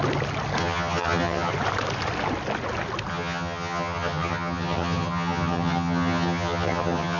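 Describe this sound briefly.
Small waves lapping and splashing against shoreline rocks: a steady wash dotted with many little splashes and trickles.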